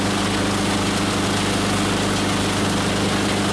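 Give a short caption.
18 HP diesel engine driving a multi-blade plastic and paper grinder, running steadily at an even speed with a constant low hum.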